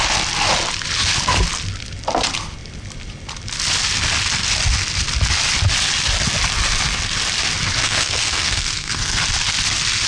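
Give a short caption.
Hands handling a thin cardboard product box.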